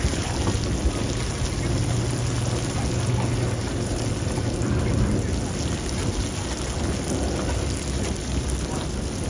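Steady sizzling hiss of food frying in hot oil at a street-food stall, with a faint low hum for a few seconds.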